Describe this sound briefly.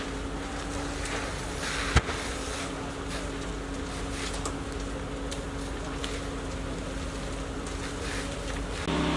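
Steady hum of running fire-engine motors and pumps at a large fire.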